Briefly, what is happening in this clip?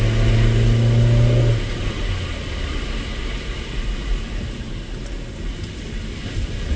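A car driving on a snowy road, its engine and road noise running steadily.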